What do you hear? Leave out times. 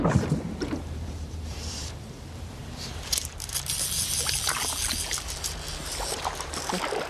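A hooked trout thrashing and splashing at the surface as it fights the fly line, in several irregular bursts of splashing over the steady rush of the stream.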